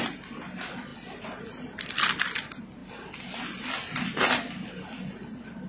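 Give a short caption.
A few short, quiet rustles and crinkles of cloth and plastic clothing packets being handled.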